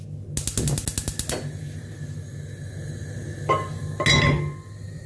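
Gas hob igniter clicking rapidly for about a second as a burner is lit. Later comes a soft knock and then a louder clank with a short ring as a pot is set down on the metal pan grate, over a low steady hum.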